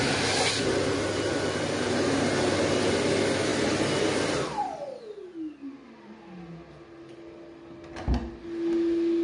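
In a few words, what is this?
hand dryer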